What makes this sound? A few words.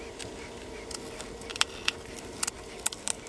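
screwdriver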